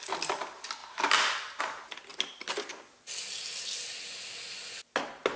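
Plastic parts being handled, with scattered clicks and rustles, then water running steadily from a tap to fill the robot vacuum's water tank. The water cuts off abruptly after about two seconds.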